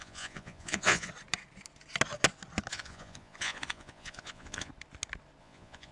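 Handling noise: irregular clicks, knocks and scrapes as the plastic shell of a compact bubble-jet printer is gripped and moved by hand. The noises stop abruptly near the end.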